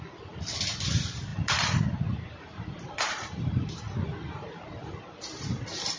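A round mesh sieve spun by hand on its rim on a tile floor, scraping and rattling in short bursts as it spins and wobbles down, several times over.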